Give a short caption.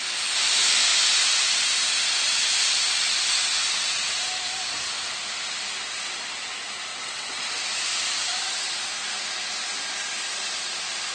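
LSWR S15 4-6-0 steam locomotive moving off slowly with its cylinder drain cocks open: a loud, continuous hiss of steam that swells and eases several times.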